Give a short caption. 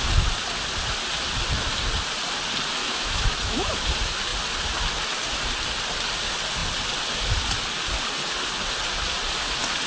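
Small waterfall, thin streams of water splashing down a rock face: a steady rushing hiss with occasional low bumps.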